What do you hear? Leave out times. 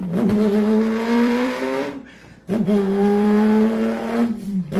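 A man imitating a car engine with his voice.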